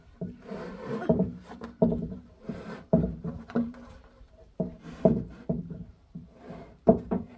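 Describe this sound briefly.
A corrugated roofing sheet scraping and knocking against wooden roof poles as it is pushed and slid into place. The rubs and knocks come at irregular intervals.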